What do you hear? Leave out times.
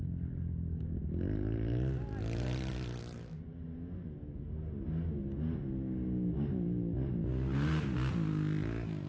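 Racing quad ATV engines revving hard as the quads pass on a dirt track. The pitch climbs and falls again and again with throttle and gear changes, loud throughout, and the engine note breaks off and changes abruptly a couple of times.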